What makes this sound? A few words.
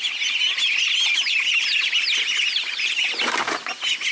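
ducklings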